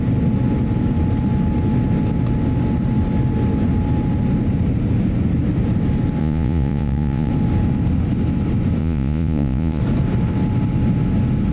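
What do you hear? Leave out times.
Cabin noise inside a Boeing 787-8 climbing out after takeoff: a steady rush of engines and airflow.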